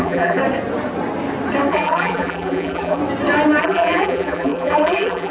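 Indistinct crowd chatter in a large hall, with several voices talking over one another.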